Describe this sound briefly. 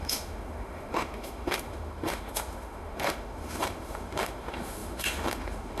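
Close-miked chewing of fried flat rice noodles.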